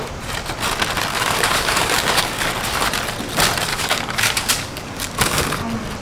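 Crisp fried waffle-cut chips crackling and rustling as metal tongs scoop them from a mesh strainer and drop them into a paper bag, with many small irregular clicks.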